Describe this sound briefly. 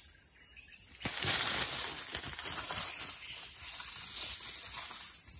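A steady, high-pitched drone of rainforest insects throughout.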